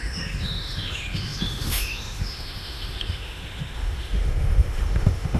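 Small birds chirping and singing in short, high calls, busiest in the first half, over a low rumble that grows louder near the end.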